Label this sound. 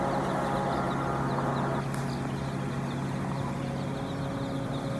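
motor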